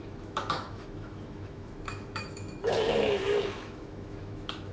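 Chopsticks and spoons clinking against ceramic dishes and bowls during a meal: a few sharp clicks, two of them ringing. About three seconds in comes a louder, rough sound lasting about a second, with a wavering pitch through it.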